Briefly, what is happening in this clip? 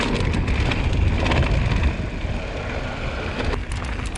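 Propain Tyee enduro mountain bike riding down a dry trail: tyres rolling and crunching over dry dirt, clattering over rocks and roots, with a steady rush of wind on the microphone.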